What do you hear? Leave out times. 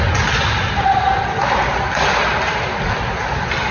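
Ice hockey play in an indoor rink: skates scraping the ice under a steady hall noise.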